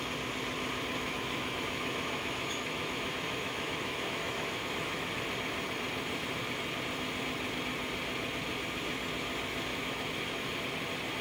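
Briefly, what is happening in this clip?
Steady drone of ship engine-room machinery with constant humming tones.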